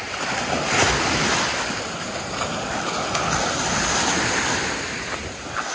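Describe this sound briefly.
Small ocean waves breaking and washing up the sand at the water's edge.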